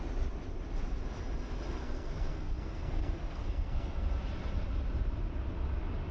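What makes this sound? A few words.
jet airliner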